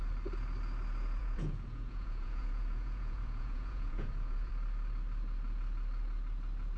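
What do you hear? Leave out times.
Chenglong heavy truck's diesel engine running steadily at low revs, heard inside the cab.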